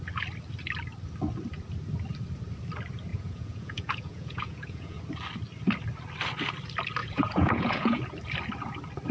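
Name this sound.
water splashing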